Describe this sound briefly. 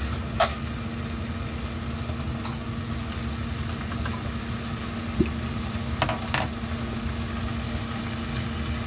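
Steady hiss from a saucepan heating over a gas stove burner.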